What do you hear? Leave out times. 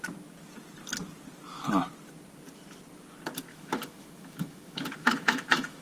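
Irregular metallic clicks and clacks from an Aussie lunchbox locker in a Dana 35 rear differential as the ring gear and carrier are turned and rocked by hand with the cover off. The locker is malfunctioning after an improper install, with its cross shaft shifting side to side in the carrier.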